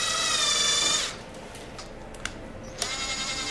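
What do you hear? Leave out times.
Cordless drill-driver's motor whining as its bit works into wood: a softer start.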